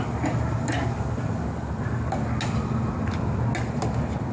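Metal tongs clinking against a small steel saucepan while chicken thighs are dipped in sauce: a handful of sharp, scattered clicks over a steady low hum.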